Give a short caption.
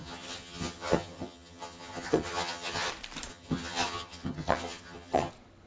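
Foil trading-card pack wrappers crinkling and tearing as they are handled and ripped open by hand, in irregular crackles with sharper clicks along with handling of the cardboard box.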